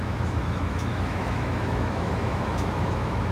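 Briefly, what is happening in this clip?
Road traffic queued at a red light, engines idling and creeping forward: a steady low engine hum under a wash of traffic noise, with a few faint ticks now and then.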